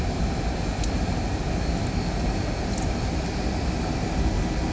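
Steady rumble of a Boeing 757-200 rolling out on the runway after landing, heard inside the cabin: its Rolls-Royce RB211 engines and the wheels on the runway blend into one even noise, with a few faint clicks.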